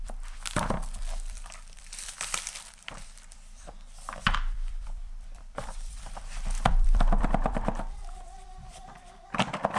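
Clear plastic shrink wrap being torn and peeled off a small cardboard box, with irregular crinkling and crackling, then rubbing and knocks as the box is handled.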